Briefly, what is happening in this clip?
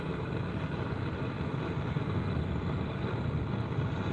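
Gas torch burner running with a steady flame roar, heating an alternator rectifier plate to melt solder onto its diode terminals.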